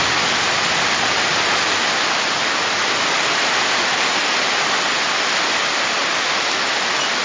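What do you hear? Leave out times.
Steady rain falling, with water streaming off the edge of a tarp overhead.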